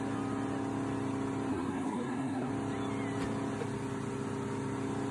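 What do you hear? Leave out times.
Motorboat engine running steadily at cruising speed, with the wake rushing behind the boat.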